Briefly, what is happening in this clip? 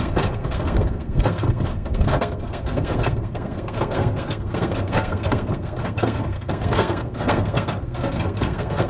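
Mountain bikes and their rack rattling and clattering steadily as the vehicle carrying them jolts over a rough sandy dirt road, with the vehicle's running and road noise underneath.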